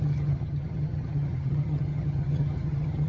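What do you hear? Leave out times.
Steady low rumble of a Boeing 747-400's Rolls-Royce RB211 engines and airflow heard inside the passenger cabin while the airliner taxis.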